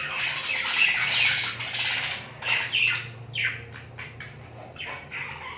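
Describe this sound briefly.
Budgerigar chattering: a continuous warble of rapid chirps and squawks.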